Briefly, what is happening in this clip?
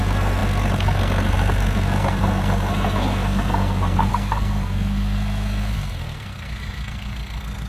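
Diesel engine of a heavy earthmoving machine running steadily.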